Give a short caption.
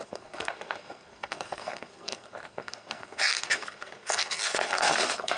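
A toy multipack's packaging being torn open and crinkled by hand.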